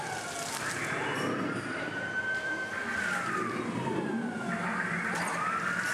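Slow wailing siren effect played through the scene's speakers. It rises, holds, then falls: a full wail about half a second in, with the next one rising near the end. Under it runs a dense mix of show noise.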